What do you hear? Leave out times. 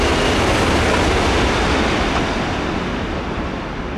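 E956 ALFA-X test Shinkansen passing at high speed: a loud rush of air and wheels.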